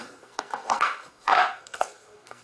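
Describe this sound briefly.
Hands opening a stiff cardboard trading-card box: the lid and inner tray are worked loose and lifted out, and the cardboard is set down on a glass-topped table. There are repeated sharp clicks and knocks between stretches of rustling.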